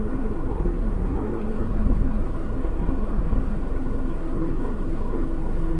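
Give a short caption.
Steady low rumble of an idling car engine, heard from inside the cabin.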